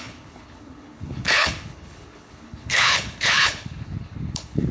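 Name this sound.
impact wrench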